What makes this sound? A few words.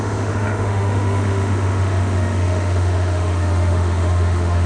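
tractor engine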